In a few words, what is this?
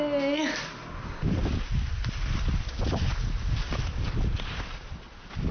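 wind noise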